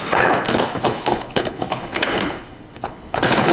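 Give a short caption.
Flathead screwdriver tip scraping and clicking against the metal latch spring and pin on a Prolux CTX vacuum canister's latch while the spring is worked into position.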